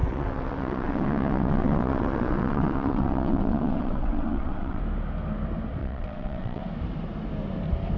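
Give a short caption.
Road traffic.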